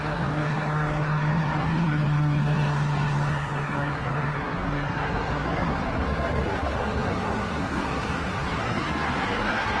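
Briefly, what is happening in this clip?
Road traffic driving past.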